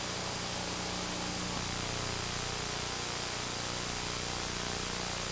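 Steady tape hiss with a low mains hum and a faint high-pitched whine, unchanging throughout: the blank noise floor of a VHS tape played back between segments.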